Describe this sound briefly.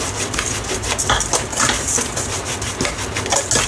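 A metal spoon scraping and clinking against a stainless steel bowl as a dry, gritty mix of sugar, chili flakes, salt and shrimp paste is stirred together. Quick, irregular clicks and scrapes.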